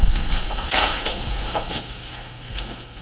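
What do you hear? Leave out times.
An interior door bumping and banging shut.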